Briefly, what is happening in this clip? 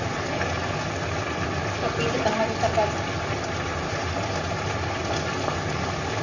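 Steady hiss of barbecue chicken simmering in a frying pan, over a low steady hum.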